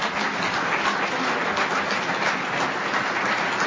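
Audience applauding, many hands clapping, breaking out suddenly and holding at an even level.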